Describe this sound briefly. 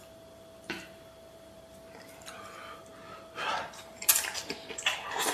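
Noodles slurped in loud noisy bursts, several times, with chopsticks clicking against a stainless steel bowl in between. In the quieter middle stretch a faint steady tone sounds under the clicks.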